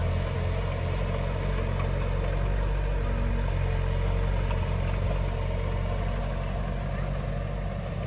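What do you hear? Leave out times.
Heavy earthmoving machine's diesel engine running steadily, its level rising and easing a little.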